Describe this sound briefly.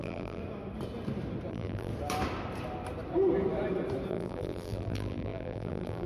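Badminton rackets striking a shuttlecock.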